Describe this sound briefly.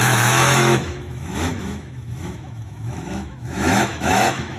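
Monster truck engine revving hard again and again, its pitch rising and falling, with sharp loud knocks among the revs.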